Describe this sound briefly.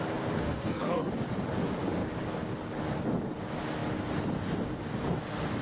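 Wind buffeting the microphone over the steady wash of the open sea.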